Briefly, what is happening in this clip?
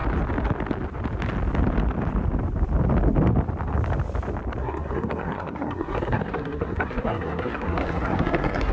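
Strong wind buffeting the microphone: a continuous loud rush and rumble, heaviest in the low end.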